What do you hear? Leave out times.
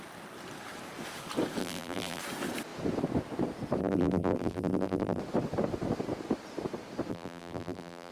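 Wind noise on the microphone over outdoor vehicle sounds.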